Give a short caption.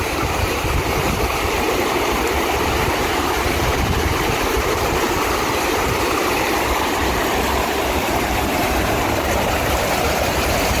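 Whitewater rushing steadily through a man-made concrete slalom channel, water churning over standing waves and past concrete blocks.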